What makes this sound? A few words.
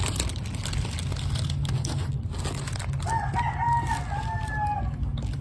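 rooster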